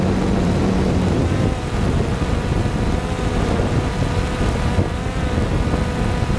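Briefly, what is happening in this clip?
3DR Solo quadcopter's motors and propellers running steadily, a whine of several stacked tones over rumbling wind buffeting on the onboard microphone.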